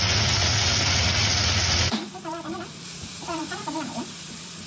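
A frying pan of apple pieces sizzling in butter and brown sugar, the hob just switched off. The sizzle cuts off suddenly about two seconds in, leaving a much quieter stretch.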